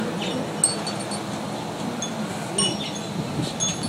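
Metal wind chimes tinkling faintly, a few scattered high ringing notes.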